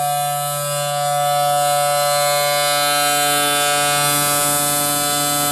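Federal Signal Thunderbolt 1000T siren with a 4/5 port chopper, sounding its Alert signal: a steady two-note chord held at constant pitch, rising slightly in loudness about one and a half seconds in as the horn rotates.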